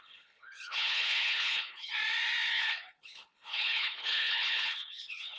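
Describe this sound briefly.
Blue-fronted Amazon parrot squawking loudly.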